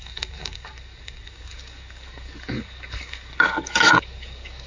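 Metal tongs clinking against a ceramic plate and mussel shells: a few light clicks, then two sharper clinks close together a little before the end.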